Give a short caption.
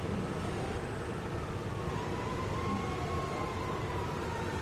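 Motors of radio-controlled construction models working over a steady hum. Several overlapping whines glide slowly up and down in pitch as the machines are throttled.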